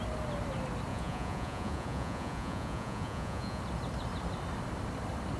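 Steady low rumble of distant city traffic, with a few faint high bird chirps, most of them about three and a half seconds in.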